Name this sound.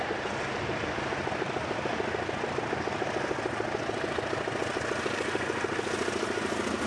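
freight train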